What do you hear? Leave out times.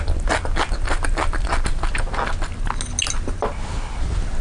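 Crunchy chewing of deep-fried shrimp toast (menbosha), close to a clip-on microphone: a steady crackle of small crunches, with a few louder crunching bites along the way.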